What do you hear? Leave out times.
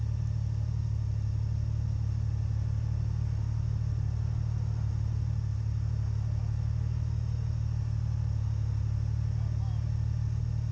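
Motorcycle engines idling steadily, a constant low hum with no revving.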